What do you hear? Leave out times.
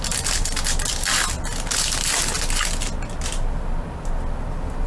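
Foil-wrapped trading-card pack being torn open, with its wrapper crinkling.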